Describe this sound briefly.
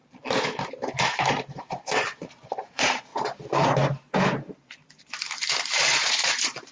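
Hockey card box and foil pack being torn open by hand: irregular crackling and crinkling of the wrapper.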